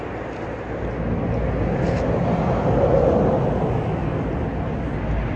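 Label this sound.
vehicle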